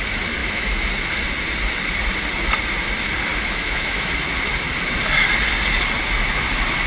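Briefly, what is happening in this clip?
River rapids rushing over boulders.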